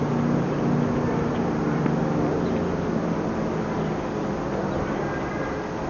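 A steady low mechanical drone over outdoor background noise, easing somewhat after about three seconds.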